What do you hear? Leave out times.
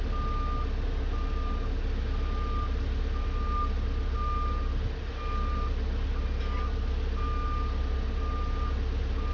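Diesel engine of a Tigercat log loader running steadily, heard from inside its cab.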